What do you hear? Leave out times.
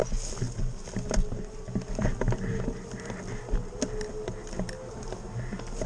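Walking through forest undergrowth: many irregular crackles and snaps of twigs and dry debris underfoot, over a low rumble of movement against the microphone.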